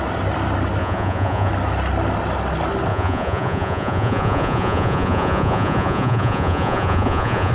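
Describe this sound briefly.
Shallow forest stream running and trickling over rocks and a stone slab.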